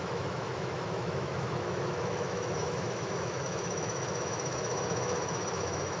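Windy downpour: steady rain falling on wet pavement and parked cars.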